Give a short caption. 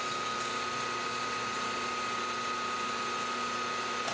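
Milling machine running a face mill through an aluminium block on a finishing pass: a steady spindle whine with the hum of the cut.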